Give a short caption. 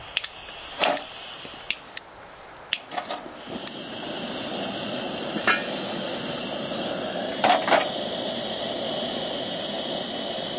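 Portable gas camp stove burner lit under a pan.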